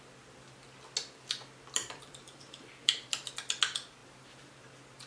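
Scattered short, sharp clicks and taps, with a quick run of about six of them between two and a half and three and a half seconds in.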